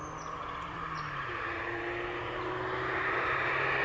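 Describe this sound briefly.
Mazda MX-5 roadster's four-cylinder engine pulling hard with its pitch rising, fading as the car drives away.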